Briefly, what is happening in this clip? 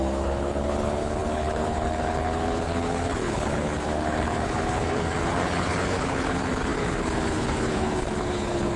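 2015 Yamaha R1's crossplane inline-four engine heard from the saddle, with wind rushing past. The revs wind down and hold.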